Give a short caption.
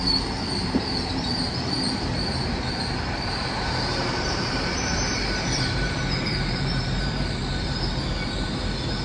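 Great Western Railway Hitachi Intercity Express Train moving along a curved platform.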